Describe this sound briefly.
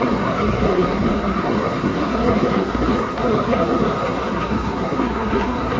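Longmill MK2 CNC's stepper motors driving the gantry rapidly back and forth as it engraves with a 24-watt laser at maximum speed settings: a loud, continuous, awful-sounding mechanical chatter with a steady whine running through it. Despite the sound, the motors miss no steps.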